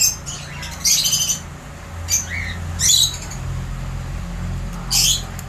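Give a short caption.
Cockatiels calling: many short, shrill squawks and chirps at an irregular pace.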